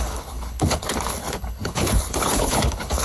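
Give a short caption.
Rustling and crinkling of a mobile home's plastic underbelly wrap as a flexible yellow gas line is pushed up through it by hand, with scattered light clicks and knocks.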